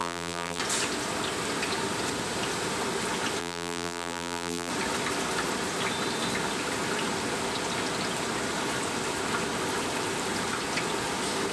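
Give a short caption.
Hot oil in a large wok sizzling and bubbling steadily as battered chicken deep-fries.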